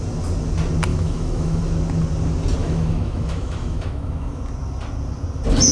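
Steady low rumble of a railway station platform, with a hum that fades out about halfway, then a short sharp noise with a high-pitched edge about five and a half seconds in.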